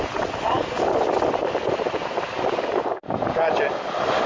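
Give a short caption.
Wind gusting over the microphone.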